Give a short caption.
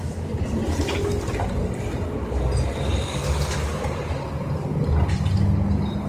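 Bango pigeons bathing in a shallow metal tray, splashing water with their wings in short, irregular bursts. A low steady rumble runs underneath.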